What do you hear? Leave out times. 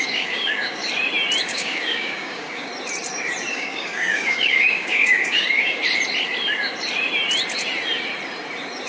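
Many small birds chirping and calling at once, a dense chorus of short, quick chirps and pitch glides over a faint hiss.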